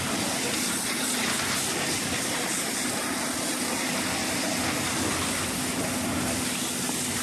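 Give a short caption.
Hose spray nozzle hissing hard against the concrete-caked steel inside a concrete mixer truck's drum and hopper, over the truck's diesel engine idling steadily.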